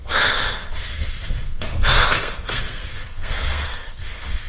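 A person's heavy breathing and gasps close to the microphone, the two loudest breaths about two seconds apart, over a low rumble from the handheld camera being moved.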